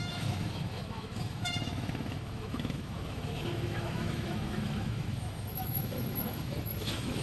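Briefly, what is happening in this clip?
Busy street-market ambience: a steady low rumble of motorcycle and tricycle engines, with background voices.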